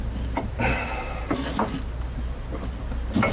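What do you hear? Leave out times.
Irregular metallic clicks and knocks, about six of them, as a lathe drawbar is turned by its hand wheel through the headstock spindle to draw the tooling in.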